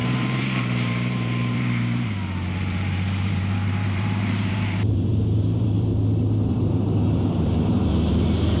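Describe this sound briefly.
Leopard 2 main battle tank's V12 diesel engine running loudly, revving up and settling back several times, with a whistling whine that rises and falls with the revs.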